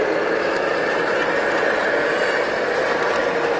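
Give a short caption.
Model freight train running along the layout track, its cars rolling past with a steady hum that drifts slowly in pitch.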